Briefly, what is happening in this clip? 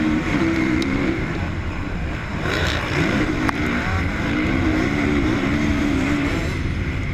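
Honda CRF450 single-cylinder four-stroke motocross engine at racing throttle, its pitch rising again and again as the rider revs up and shifts through the gears.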